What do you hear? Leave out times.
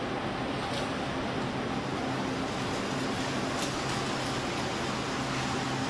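Steady mechanical din of automatic silk-reeling machinery running in a factory hall: a constant rushing noise with a low, even hum under it.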